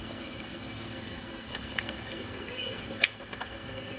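Kitchen tap running into a sink of water, a steady splashing hiss under a low hum. A few faint ticks and one sharp click a little over three seconds in come from hands handling the lobster shell.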